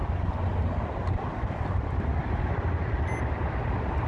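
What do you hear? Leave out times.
Wind rumbling on the microphone outdoors, a steady low buffeting, with a few faint clicks.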